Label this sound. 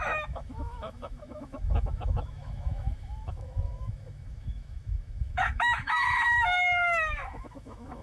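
rooster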